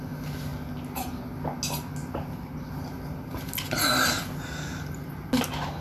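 A child drinking from a paper cup, with faint small clicks while he drinks, then a short loud breathy sound about four seconds in as the cup comes down. Near the end, a couple of sharp clicks of a plastic fork in the spaghetti tray.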